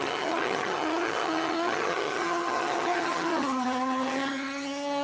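Ford Escort Mk1 rally car engine revving up and down through a hairpin. About three and a half seconds in the pitch drops at a gear change, then holds steady as the car passes close by.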